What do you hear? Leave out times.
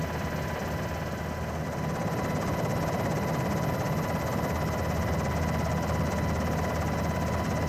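Helicopter in flight: steady rotor and turbine noise with a constant high whine, swelling slightly in level now and then.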